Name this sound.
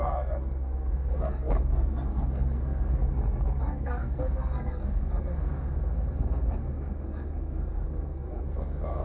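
car interior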